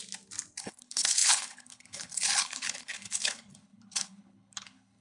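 Shiny candy wrapper crinkling and tearing in the hands as a sweet is unwrapped, in several irregular bursts of rustling.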